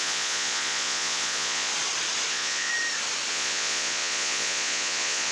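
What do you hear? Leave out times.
Waterfall rushing, a steady even hiss of falling water.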